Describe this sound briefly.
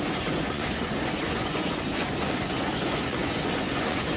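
Steam train running, with a whistle sounding several notes at once.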